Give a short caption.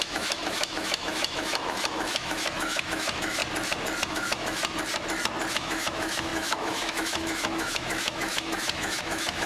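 Power hammer forging a glowing-hot iron bar.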